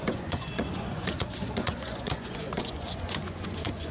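A curved boti blade cutting through fish flesh and bone, giving irregular sharp clicks and cracks, about three a second, over a steady low rumble.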